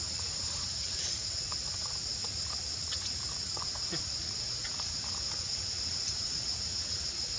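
Steady high-pitched insect chorus droning without a break, with a low rumble underneath and a few faint clicks.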